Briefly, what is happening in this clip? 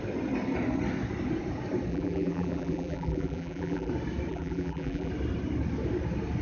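Steady low rumble of outdoor street background noise.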